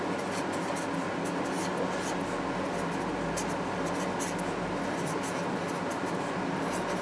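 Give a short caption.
Pen writing on paper, a run of short, irregular scratching strokes.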